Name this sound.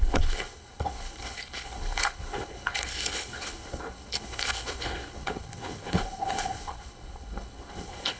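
handling noise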